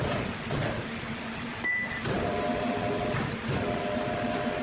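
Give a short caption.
Sawmill machinery: a run of knocks and clatter.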